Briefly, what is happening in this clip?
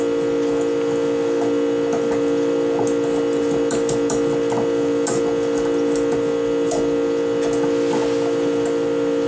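A steady hum of two held tones, one lower and one higher, with faint scattered ticks and clicks.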